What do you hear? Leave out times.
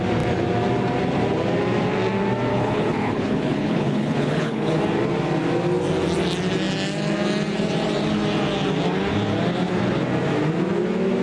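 A pack of winged stock-car racing cars running flat out, several engines revving up and down over one another as the cars pass and lift off for the turns.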